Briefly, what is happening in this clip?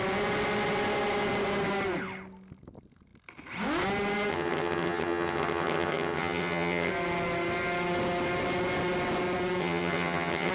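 Motors of a radio-controlled model C-124 Globemaster, heard from on board, running with a steady whine over rushing air.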